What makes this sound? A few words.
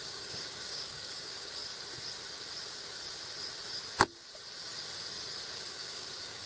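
insects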